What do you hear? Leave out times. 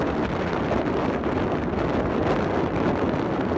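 Wind blowing across the microphone: a steady, loud rushing with a low rumbling buffet.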